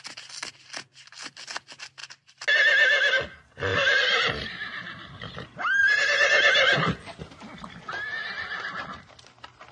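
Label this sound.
horse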